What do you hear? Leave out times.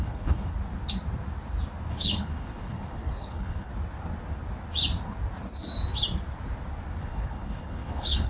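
Small birds chirping.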